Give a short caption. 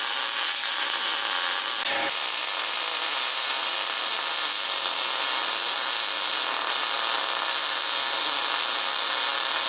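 Welding on a steel go-kart roll bar.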